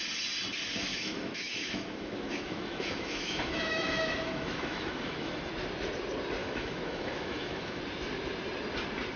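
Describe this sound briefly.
Passenger coaches of a train hauled by a ChS4t electric locomotive rolling past, their wheels clattering over rail joints.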